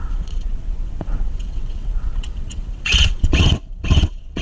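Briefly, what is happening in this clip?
Airsoft rifle firing single shots.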